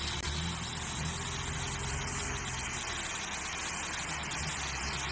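Dump truck's engine running steadily while its bed tips and gravel pours out over the tailgate, with a hiss of sliding gravel over the low rumble.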